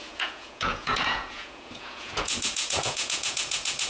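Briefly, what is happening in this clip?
Pressure cooker lid knocking and clattering as it is set and locked onto the metal pot.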